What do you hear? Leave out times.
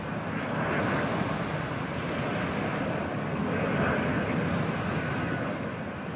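Boeing 757 jet engines on final approach, a steady rushing noise growing gradually louder as the airliner nears.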